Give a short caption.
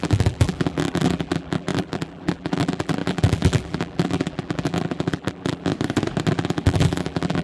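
Aerial firework shells bursting in quick succession.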